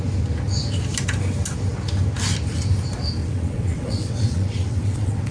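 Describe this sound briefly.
Scattered light clicks and taps of a diecast model car being handled.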